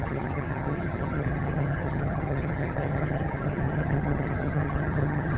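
2010 Toyota Prius's 1.8-litre four-cylinder petrol engine cutting in about a second in and running at around 2,000 rpm, a low rumble heard from inside the cabin over road and air-conditioning noise. The hybrid battery is overheated, which keeps the engine running almost continuously.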